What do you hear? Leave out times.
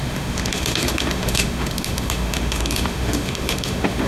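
Eating a grilled panini held in a paper wrapper: scattered sharp crunches of crisp toasted bread and crinkles of the paper, in short clusters over a low room hum.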